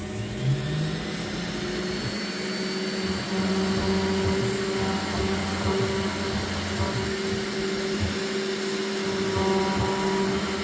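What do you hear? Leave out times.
TwoTrees TTC H40 CNC router's spindle running with a steady whine while a 1/8 inch two-flute downcut end mill cuts into plywood. Short low tones that keep changing pitch come from the stepper motors as the axes move.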